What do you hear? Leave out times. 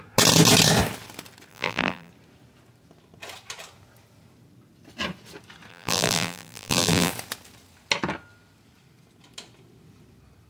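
Electric arc sparking and burning across a charred computer motherboard, in repeated loud bursts.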